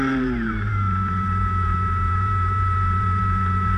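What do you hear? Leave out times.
Brushless electric motor and propeller of an E-flite Carbon-Z Cub RC plane in flight, a steady whine that changes pitch with the throttle.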